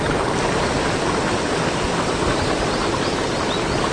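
Volcanic hot-spring steam vent giving off a steady rushing hiss.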